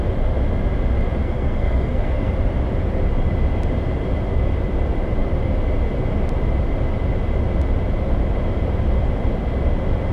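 Steady outdoor background rumble, strongest in the low end, with a faint steady high whine over it.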